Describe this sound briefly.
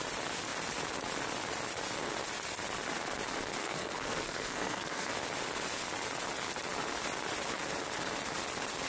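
Heavy rain falling steadily on a wet asphalt road and dense leafy vegetation, a constant even hiss of many drops.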